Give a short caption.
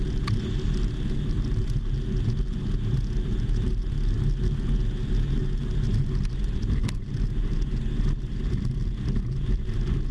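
Engine and propeller of a Volksplane VP-2 homebuilt light aircraft running steadily at power, heard from inside the cockpit during the takeoff run on skis and the climb-out.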